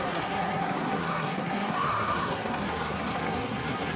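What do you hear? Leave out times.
Fire truck's heavy engine running steadily.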